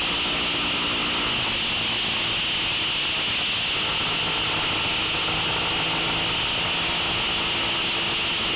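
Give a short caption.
A 2000 Suzuki SV650's 645 cc V-twin engine running under way, recorded from the handlebars. Its note shifts in pitch several times as the revs change, under a loud, even hiss of wind and road noise.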